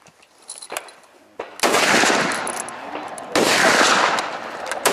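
Three heavy rifle shots on a shooting range, about a second and a half apart, each a sudden report with a long echoing tail; a few light clicks come in between.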